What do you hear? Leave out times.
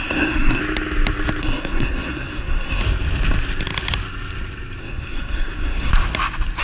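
Wind buffeting the microphone in uneven gusts, with snowmobile engines running nearby.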